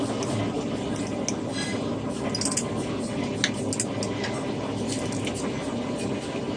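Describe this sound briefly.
Wooden chopsticks clicking and scraping against a stainless steel bowl and a plate while a wet minced garlic-and-chili topping is scooped out. The clicks are short and irregular, over a steady low hum.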